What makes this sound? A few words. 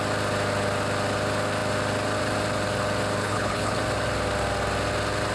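lawnmower engine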